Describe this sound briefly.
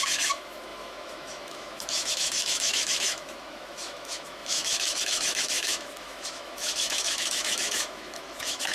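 Small bronze valve being lapped into its seat with fine grinding paste.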